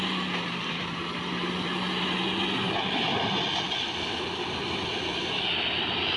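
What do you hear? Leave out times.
Heavy diesel engines of a JCB wheel loader and a loaded dump truck running and working, the engine note shifting as the loader moves.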